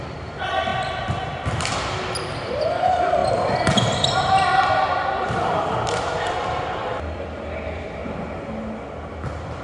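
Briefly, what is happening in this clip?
Indoor volleyball being played: the ball is struck with sharp slaps and thuds at irregular intervals during rallies and bounces on the hardwood floor, echoing in a large hall. Players call out and shout between hits.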